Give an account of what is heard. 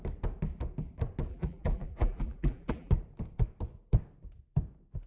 Sound effects > Human sounds and actions
Heavy footsteps on wooden floor with some ambience.